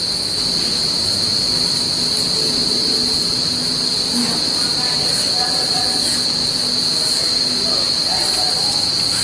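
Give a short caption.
Crickets chirring in one steady, unbroken high-pitched trill.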